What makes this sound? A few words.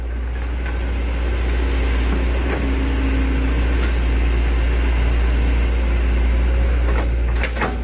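excavator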